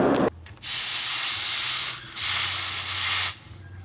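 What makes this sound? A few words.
quenching blade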